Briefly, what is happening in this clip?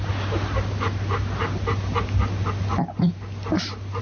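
Chihuahua making short dog sounds while playing with a plush toy.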